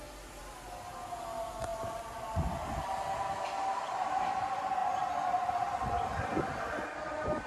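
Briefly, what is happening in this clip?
Electric motor of a Volkswagen Tiguan Allspace's panoramic glass sunroof running as the glass panel tilts up and slides open: a steady whine.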